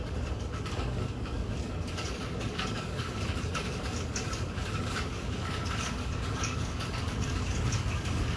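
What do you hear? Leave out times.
Hailstorm with heavy rain.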